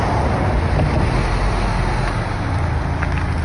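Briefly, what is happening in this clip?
A car's low, steady rumble.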